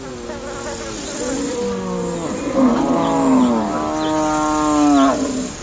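Cattle lowing: several long, drawn-out moos one after another, the last and longest ending near the end.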